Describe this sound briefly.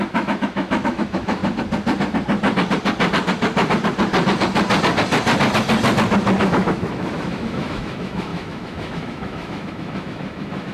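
BR Standard 5MT two-cylinder 4-6-0 steam locomotive No. 73082 working past with a quick, even beat of exhaust that grows louder.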